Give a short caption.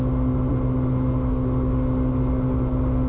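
Yamaha 1.8-liter supercharged SVHO engine of a jet-drive sport boat running flat out near its top speed of about 50 mph. It is a loud, steady drone with a rush of wind and water.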